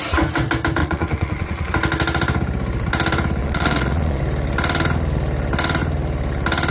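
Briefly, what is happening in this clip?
Lombardini 15LD400 single-cylinder air-cooled diesel engine on a generator, turned over on its electric starter and firing on starting fluid with a dry fuel tank.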